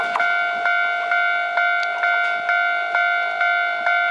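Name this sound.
level crossing bell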